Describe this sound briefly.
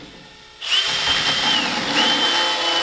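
Cordless drill spinning a conical deburring chamfer bit against the smashed-down threaded tip of a 1/4-20 steel bolt, cutting a fresh taper onto the damaged threads.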